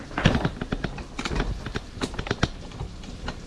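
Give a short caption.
A kitchen knife chopping cooked steak on a wooden cutting board: irregular sharp knocks of the blade on the board.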